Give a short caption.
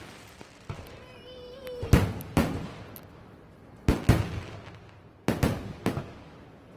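Aerial firework shells bursting.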